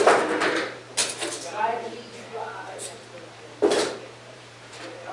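Handling noise close to a body-worn camera's microphone: three short scraping, rustling bursts, the last about three and a half seconds in, over a steady low electrical hum, with faint muffled voices between them.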